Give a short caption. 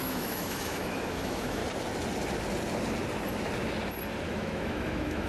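A city minibus's diesel engine running close by, a steady heavy rumble over street traffic noise.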